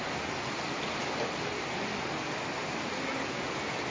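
Heavy rain falling steadily on leaves, ground and paving, an even hiss with no break.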